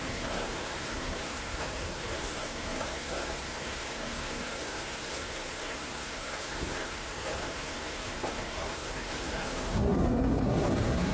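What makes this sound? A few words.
thunderstorm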